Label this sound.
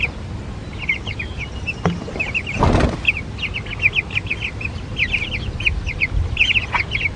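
chicks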